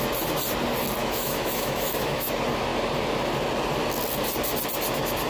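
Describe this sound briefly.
Short rubbing strokes against a steady background hiss.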